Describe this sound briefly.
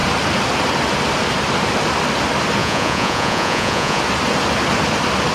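Small mountain-stream waterfall pouring into a pool: a steady, unbroken rush of water.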